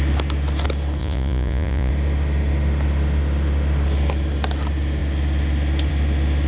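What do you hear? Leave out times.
An engine idling steadily, a deep constant hum that does not change.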